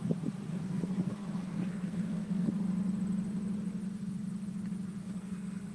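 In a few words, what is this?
diesel engine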